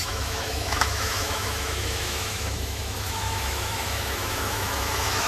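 Numatic Henry HVR200 620 W tub vacuum cleaner running steadily, a low motor hum under the hiss of air rushing through the hose. One brief knock about half a second in.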